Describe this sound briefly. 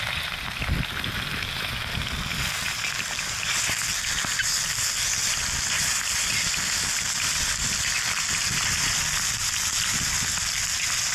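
Meat sizzling as it cooks over a fire, a steady dense hiss.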